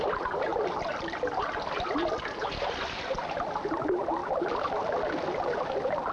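Water sloshing and splashing as laundry is washed and wrung out by hand in a tub.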